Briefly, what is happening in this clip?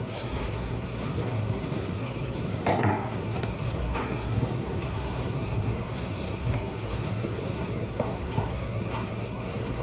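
Water running steadily, with a few sharp knocks and clatters.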